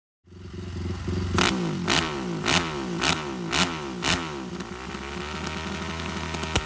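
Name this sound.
motorcycle engine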